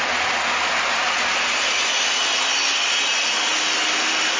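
Hino box truck's diesel engine running as the truck crawls around a tight turn: a loud, steady, noisy rush with a faint held tone that rises slightly about halfway through.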